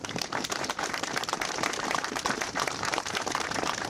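Crowd applauding, many hands clapping steadily.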